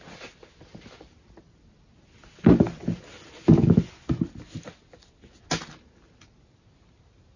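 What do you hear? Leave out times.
A few short knocks and thumps of things being handled.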